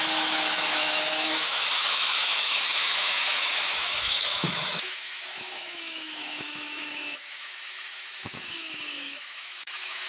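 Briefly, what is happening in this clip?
Angle grinder with an abrasive disc grinding into 5/16-inch steel rebar: a steady, loud, hissing grind over the motor's whine.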